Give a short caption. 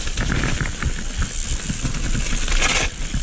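Mountain bike riding fast down a wet, muddy dirt trail: steady tyre noise on the mud with a dense, continuous rattle of the bike over rough ground, and wind buffeting the microphone.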